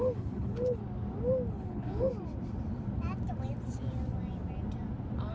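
Steady road and engine noise inside a moving car's cabin, with four short squeaks that rise and fall in pitch, evenly spaced, in the first half: a little squeak that sounds like a bird.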